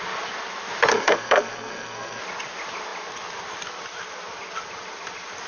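Steady buzzing of a package of honey bees, thousands of workers humming inside their screened shipping cage. Three sharp clicks come a little under one and a half seconds in.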